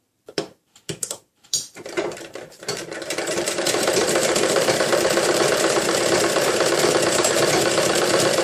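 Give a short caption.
Domestic sewing machine stitching along a sleeve's edge. A few clicks and knocks come first as the fabric is set under the presser foot.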